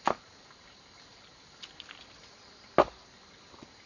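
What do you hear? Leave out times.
Stones knocked against each other as they are set on a low rock wall, a series of separate sharp clacks, with small wet splashes and drips from bare feet and hands in shallow muddy water.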